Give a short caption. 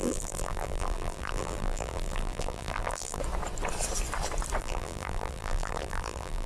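Close-up eating sounds of spicy cold noodles: scattered slurps, bites and chewing, with chopsticks clicking against a stainless steel bowl, over a steady low hum.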